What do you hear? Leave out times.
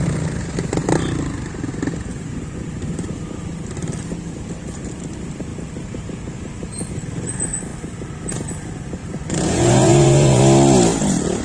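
Trial motorcycle engine running at low speed with throttle blips as the bike works over rock steps.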